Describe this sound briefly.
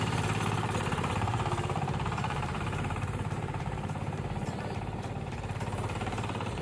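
Diesel engine of a homemade boat-shaped paddy tractor running hard under load as it ploughs through wet paddy mud, a steady rapid pounding. The engine's sound swells and eases a few times.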